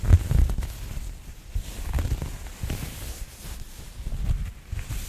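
A green ribbed knit sweater being rubbed, stretched and scrunched directly on a Zoom microphone's windscreen. It makes an irregular, deep, muffled rustling and rumbling with small crackles.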